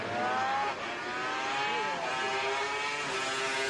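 Racing motorcycle engine accelerating hard, its note climbing and dropping sharply at two gear changes, then holding a lower, steadier pitch.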